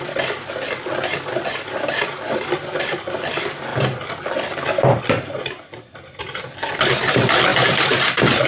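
Wire whisk beating a runny batter of eggs, sugar, oil and drinking yogurt in a plastic bowl, a rapid clicking and scraping against the bowl. A single knock comes about halfway through, then a short pause, and the whisking picks up louder and faster near the end.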